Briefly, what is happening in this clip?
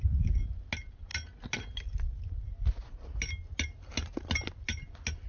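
A hammer knocking on a concrete block.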